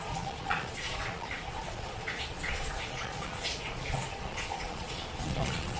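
Steady rain falling, with a dense patter of separate drips and splashes close by.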